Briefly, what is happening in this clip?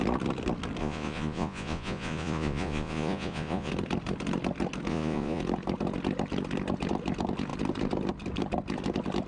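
Mariner 8 hp outboard motor (Yamaha-built) running steadily on half choke, just after its first start after long storage.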